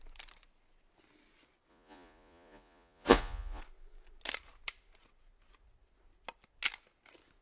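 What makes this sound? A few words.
axe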